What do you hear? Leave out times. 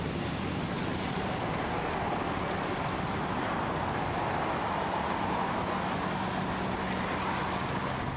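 Heavy crane truck's engine running steadily, powering the crane's hydraulics, over road traffic noise.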